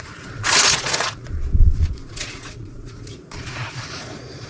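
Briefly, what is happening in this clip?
Fabric and paper-backed fusible strips being handled and smoothed: rustling and crinkling with a few light taps.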